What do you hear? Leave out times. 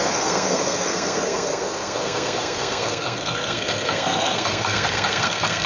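OO gauge model trains running on the layout's track: a steady motor whir and rolling wheel noise.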